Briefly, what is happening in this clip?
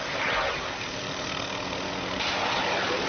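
A light gunship helicopter flying past with a steady rotor and engine drone, broken by loud rushing bursts as it fires its weapons.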